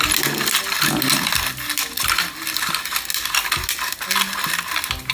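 Hand pepper grinder being twisted over a bowl of rice, its mill clicking and crackling rapidly and unevenly as it cracks black peppercorns.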